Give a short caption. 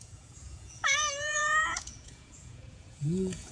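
Stray cat meowing for food.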